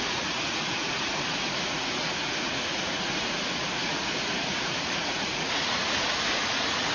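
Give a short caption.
Waterfall rushing close by, a steady hiss of falling water.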